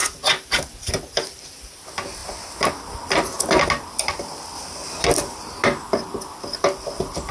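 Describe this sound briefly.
Metal clicks, taps and clanks of pliers gripping and working loose the crank fittings on a tin coffee grinder.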